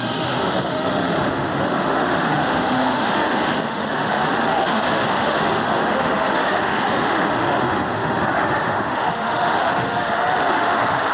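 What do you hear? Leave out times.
Road traffic driving past close by: a steady rush of car tyres and engines.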